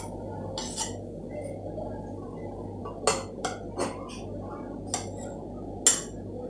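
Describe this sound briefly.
A knife clinking and tapping against a plate while a cake is cut into slices: a handful of faint, irregular metallic clicks.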